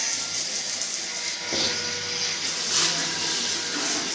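Handheld health faucet (bidet jet spray) spraying water into a toilet bowl: a steady hiss of water.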